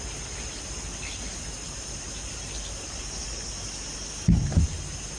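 A steady high chirring of insects in the background, with two dull knocks close together near the end.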